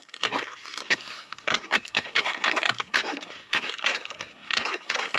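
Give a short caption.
Plastic ice skimmer breaking up and scooping skim ice and slush out of an ice-fishing hole.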